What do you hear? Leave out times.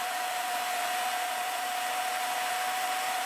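WEN 40-volt brushless battery chainsaw running at full speed with a steady high whine, its chain cutting through a hardwood log under the saw's own weight.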